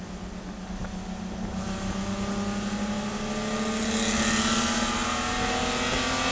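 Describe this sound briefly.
A BMW E30 race car's engine pulling hard through the gears.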